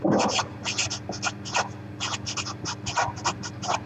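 Black Sharpie felt-tip marker writing on paper: a quick run of short, faint scratchy strokes as letters are drawn.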